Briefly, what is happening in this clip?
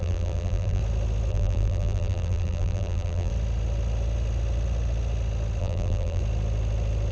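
Swamp buggy's engine running at a steady pace with a low rumble, heard loud and close through a camera mounted on the vehicle's front deck.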